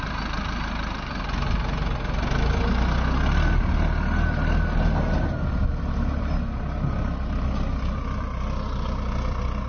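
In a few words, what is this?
diesel engine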